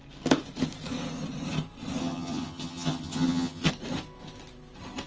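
A cutter blade slicing the packing tape along the top seam of a cardboard box, with rough scraping and rubbing of the cardboard and two sharp clicks, about half a second in and just before four seconds.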